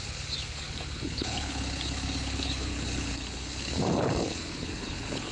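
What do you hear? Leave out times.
Motorcycle engine running as the bike pulls away and rides along.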